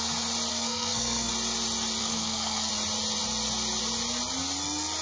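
Magic Bullet personal blender running at full speed, emulsifying milk and sunflower oil into homemade cream. Its motor whine holds steady, then rises in pitch about four and a half seconds in.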